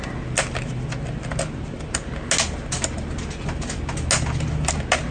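Hard plastic parts of a Voltron Black Lion action figure clicking and knocking as it is handled and turned in the hands: about eight sharp, irregularly spaced clicks over a faint steady low hum.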